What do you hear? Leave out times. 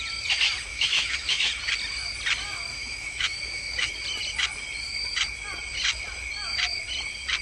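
Chorus of calling insects.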